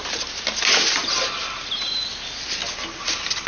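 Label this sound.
clicks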